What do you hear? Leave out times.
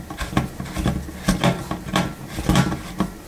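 Hand screwdriver driving a stainless steel screw through a metal mounting plate: a run of irregular clicks and scrapes as the screw turns and cuts its own threads into plastic.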